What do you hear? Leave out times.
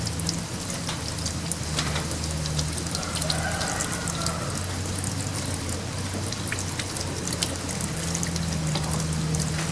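Tap water pouring steadily over a small turtle held in cupped hands and splashing onto wet floor tiles, a continuous splashing patter.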